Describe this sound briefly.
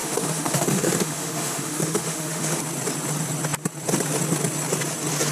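Boards and a bar clamp being handled on a wooden workbench: scattered knocks and clatters.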